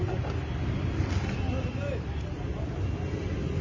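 Busy street ambience: a steady wash of traffic noise with the babble of a crowd's voices in the background.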